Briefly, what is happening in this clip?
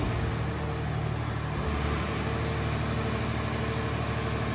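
Gasoline engine of a mobile car-scrap baler running steadily under load, driving the hydraulic press as its lids open and close.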